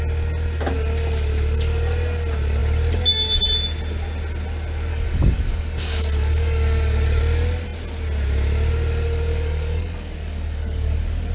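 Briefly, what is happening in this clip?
Bobcat compact excavator working: a steady low diesel drone with a wavering hydraulic whine that shifts as the boom and bucket move.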